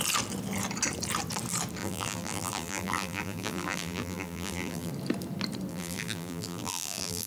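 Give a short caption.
Close-miked crunching bites and chewing of freshly fried chicken with a thin, crispy batter. There is a steady crackle of chewing.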